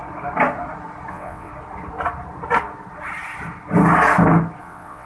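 Light clicks and taps of tweezers and a soldering iron against an opened phone's frame and circuit board, a few separate ticks, then a louder, longer clatter about three and a half seconds in as the phone and tools are handled.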